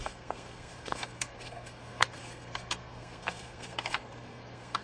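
Paper cut-outs handled and laid on a foil-covered plate: a scatter of short, light rustles and taps, about ten in all, over a steady low hum.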